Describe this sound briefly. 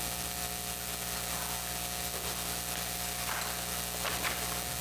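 Steady electrical mains hum.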